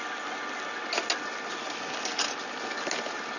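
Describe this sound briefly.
Donut dough deep-frying in a pan of hot oil.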